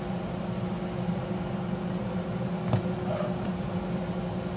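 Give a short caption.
Water at a rolling boil in a pot under a steady low appliance hum.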